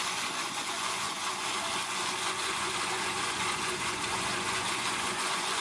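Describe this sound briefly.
Portable fire pump's engine running steadily at an even speed.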